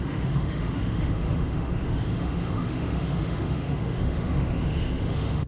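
Steady, loud city traffic noise.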